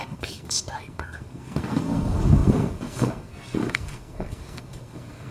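A person whispering close to the microphone, followed from about one and a half seconds in by a low rumble of the phone being handled and moved.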